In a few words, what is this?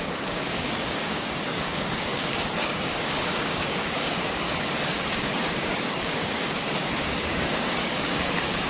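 rain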